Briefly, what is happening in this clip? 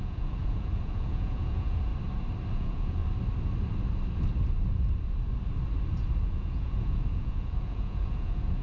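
Steady low rumble of road and engine noise heard from inside a moving car's cabin.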